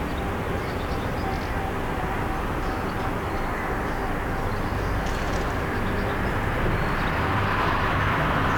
Krnjevo, Rijeka, soundscape
Field recording, soundscape, 8th floor of building.
rec. setup: M/S matrix-AKG mics in Zeppelin>Sound Devices mixer. 88200KHz